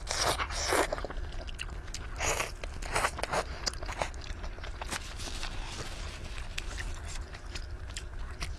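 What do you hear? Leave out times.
Close-miked eating of sauce-covered chicken: biting, tearing meat with gloved hands, and wet chewing, heard as irregular clicks and crackles with louder clusters now and then, over a steady low hum.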